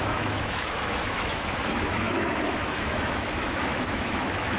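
Steady rushing of a shallow river current flowing over a riffle.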